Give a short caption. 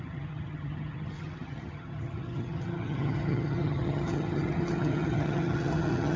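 A microwave oven running.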